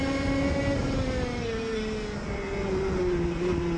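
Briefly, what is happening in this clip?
IAME KA100 100cc two-stroke kart engine heard onboard.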